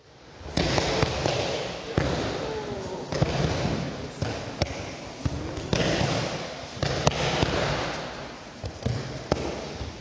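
Irregular thuds and slaps of aikido partners falling and stepping on tatami mats over a steady room noise, a dozen or more knocks with one sharper crack about two-thirds of the way through.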